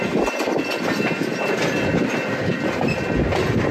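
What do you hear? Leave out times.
Freight train's tank cars and covered hoppers rolling past, their wheels clacking and knocking irregularly over the rail joints, with a steady rumble. Thin, high wheel squeals come and go over the clatter.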